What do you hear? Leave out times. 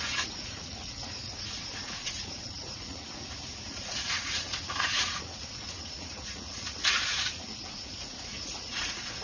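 A steady high-pitched insect drone, with about seven irregular scrapes and knocks spread through it.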